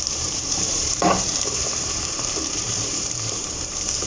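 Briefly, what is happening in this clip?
Sliced onion sizzling in hot oil in a stainless steel pot, a steady high hiss.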